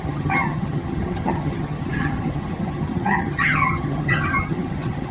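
Maltese dog whining in faint, short, high-pitched cries: a few scattered ones, then several in quick succession a little past halfway.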